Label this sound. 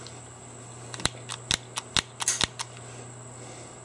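pistol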